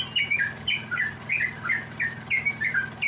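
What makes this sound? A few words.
bulbul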